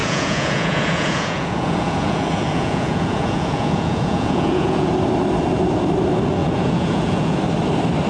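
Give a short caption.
Jet engines of two-seat F/A-18 fighter jets running loudly on the runway, a steady roar.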